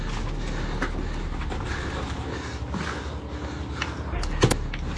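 Rustling gear and rubble shifting as a player moves and crouches on a debris-covered floor, with a few sharp clicks and a louder double click near the end.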